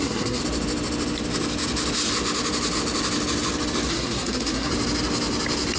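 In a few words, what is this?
pencil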